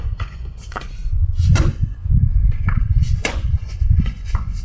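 Badminton rally: rackets striking a shuttlecock with sharp, crisp hits about every second and a half, with fainter taps between, over a steady low rumble.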